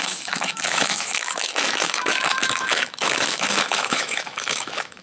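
Plastic chip bag crinkling and crackling as hands pull at it and handle it, dying away near the end.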